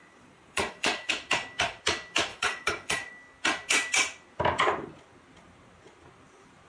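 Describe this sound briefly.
Metal parts of a cast-iron drill press head clicking and tapping as they are worked by hand: scattered light clicks.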